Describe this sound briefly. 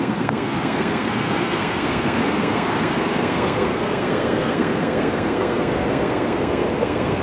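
Steady rushing of a waterfall's falling water, heard from the path above it.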